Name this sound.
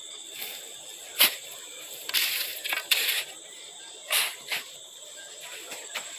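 shovel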